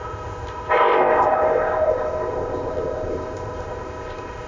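CSX freight locomotive's air horn sounding one short blast about a second in, then fading away over the next few seconds, over a steady low rumble.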